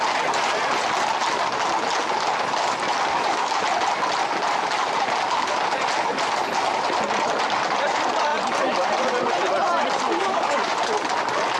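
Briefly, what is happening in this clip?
A dense, continuous clatter of many horses' hooves on an asphalt road as a tight pack of Camargue horses moves at a fast pace. Mixed in are a crowd's voices and the feet of people running alongside.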